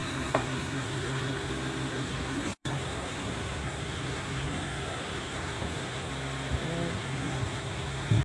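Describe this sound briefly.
Steady machine hum with hiss, a running motor in the room.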